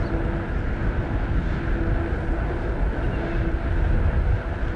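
Wind rushing over the microphone of a bicycle riding along a road, with tyre noise: a steady low rumble.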